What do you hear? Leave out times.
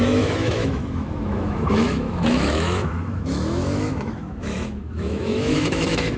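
Cars doing donuts on asphalt: engines revving up and down over and over while the tyres screech and skid.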